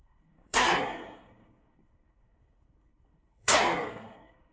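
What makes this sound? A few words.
gunshot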